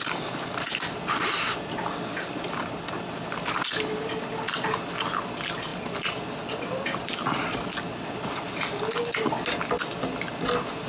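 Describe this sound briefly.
Close-miked chewing and biting of a chicken wing, gnawing the meat off the bone.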